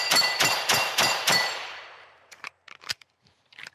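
Pistol fired six times in rapid succession over about a second and a half at a rack of steel plates, the hits setting the steel ringing. The ringing fades away over the following second.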